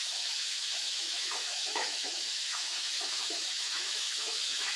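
A steady hiss, with a few faint light knocks in its middle.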